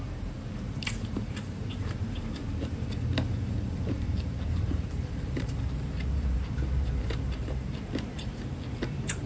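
A person chewing and eating with his hands close to the microphone, with scattered short wet clicks and smacks, over a steady low hum.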